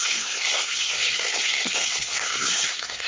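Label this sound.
frying oil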